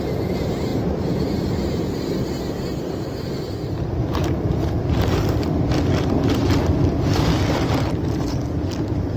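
Steady rushing wind on the microphone mixed with surf, with a few short clicks or knocks in the second half.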